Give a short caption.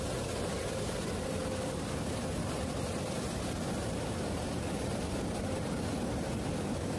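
Large Komatsu hydraulic excavator's diesel engine running steadily, with a steady whine over a broad rushing hiss.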